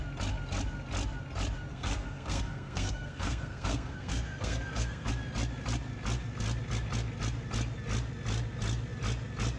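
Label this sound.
diesel engine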